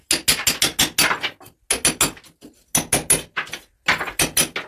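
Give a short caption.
Hand hammer striking a steel chisel, chasing a groove into a brick-and-mortar wall.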